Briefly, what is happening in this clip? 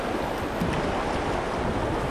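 A shallow, rocky river rushing over riffles: a steady, loud rushing noise, with some wind rumble on the microphone.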